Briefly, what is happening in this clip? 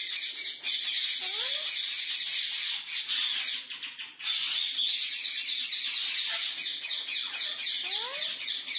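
Alexandrine parakeets squawking: long runs of rapid, harsh, repeated calls, broken by a few short pauses. A few faint rising whistles sound in between.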